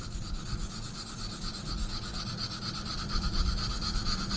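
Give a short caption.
600-grit diamond sharpening stone on a KME guided-rod knife sharpener rasping steadily against a steel knife edge in rapid, continuous short up-and-down strokes.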